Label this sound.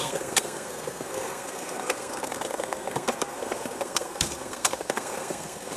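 skateboard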